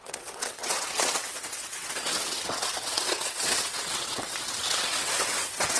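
Clear plastic shrink wrap being peeled off a cardboard box and crumpled: continuous crinkling with many small crackles.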